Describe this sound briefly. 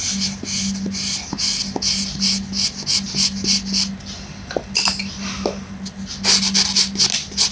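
Coloured pencil and wax crayon rubbing on a colouring-book page in back-and-forth shading strokes, a dry scratchy sound that comes in runs.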